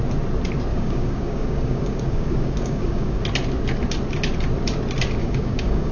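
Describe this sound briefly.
Computer keyboard being typed on.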